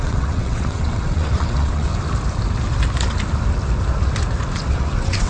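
Wind on the microphone: a steady low rumble, with a few faint clicks.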